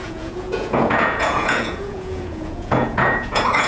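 Dishes and metal utensils clattering and clinking, with short ringing tones after the knocks, in two bunches about a second in and about three seconds in.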